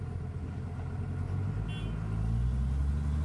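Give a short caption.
Heavy diesel engines idling.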